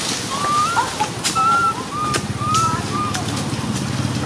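A run of short, thin whistled animal calls, one every half second or so, each rising slightly in pitch. Scattered light taps and rustles come between them.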